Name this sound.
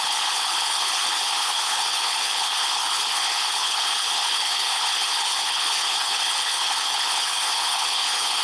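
compressed air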